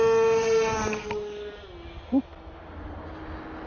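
The twin electric motors and propellers of an AtomRC Swordfish RC plane run at full throttle for a hand launch, a loud steady whine. About a second in, the whine drops in pitch and fades to a lower, quieter drone as the plane flies off.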